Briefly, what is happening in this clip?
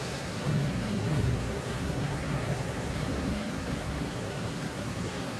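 Steady rain hiss with low rolling thunder rumbles.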